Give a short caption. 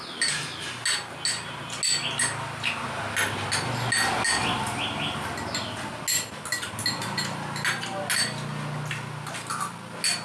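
Spoons clinking and scraping against small bowls while eating: many sharp, irregular clinks with a short ring, over a faint low hum.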